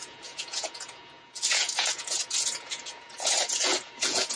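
Foil wrapper of a Polaroid SX-70 film pack crinkling and tearing as it is pulled open by hand, in three short spells.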